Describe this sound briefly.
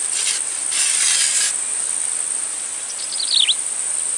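Swamp ambience: a steady, high-pitched insect drone.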